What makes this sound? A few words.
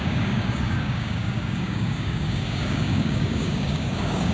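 jet airliner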